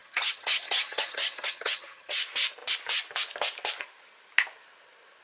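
Skindinavia Bridal Finishing Spray's pump mister spritzed rapidly onto the face: short airy hisses, about four or five a second, in two runs of roughly eight, then one last spritz a little later, setting the powder.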